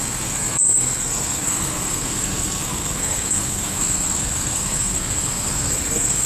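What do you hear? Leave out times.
Steady high-pitched insect trill, like a cricket's, with a handful of short sharp high chirps at irregular intervals.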